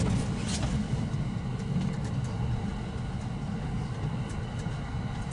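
Inside a train carriage on the move: a steady low rumble of the running train, with a faint steady high whine above it and a few faint clicks.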